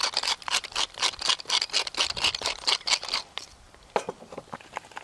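Pepper mill grinding black pepper: a rapid run of crunching clicks that stops about three seconds in, followed by a few scattered clicks.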